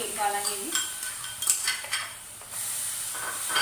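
Steel spoon scraping and knocking against a steel bowl and kadhai as onion, ginger and garlic masala paste is emptied into the hot pan, several sharp ringing clinks over a steady sizzle from the pan.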